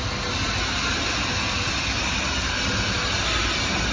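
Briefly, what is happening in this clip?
Stainless steel 3D motion drum mixer running, its drum swinging and tumbling: a steady mechanical hiss with a faint steady tone.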